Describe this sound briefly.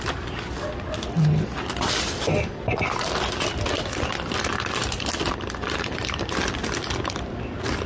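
Plastic packaging bags being handled and opened: irregular crinkling and rustling.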